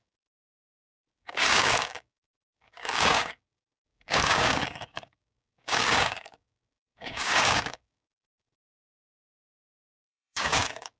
Sound effects > Objects / House appliances
reese's pieces candy movement shake 01032026
recording of recess peanuts movement in a box sounds. they can work well for gravel or rock impact sounds.
sweet, chew, reese, peanuts, moving, movement, candy, shaked, waggle, reeses, shaking, coco, choco, delicious, chocolate, foley, sweets